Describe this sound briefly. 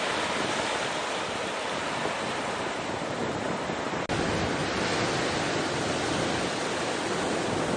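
Ocean surf breaking and washing up onto a sandy beach: a continuous rushing noise that swells and eases with each wave, shifting abruptly a few times.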